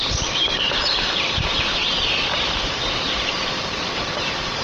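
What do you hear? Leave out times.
Small birds singing.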